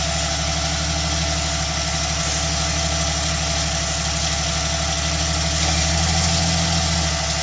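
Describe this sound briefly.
A rock-crawling Jeep Cherokee XJ's engine runs steadily at low revs as it creeps over a boulder.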